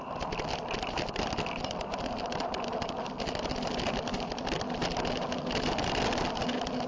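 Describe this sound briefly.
A vehicle engine running at fairly steady revs, with constant rattling and knocking as it drives over a rough dirt track.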